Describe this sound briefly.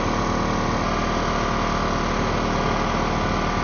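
Case SV340 skid steer loader's diesel engine running steadily as it works old bedding with its grapple.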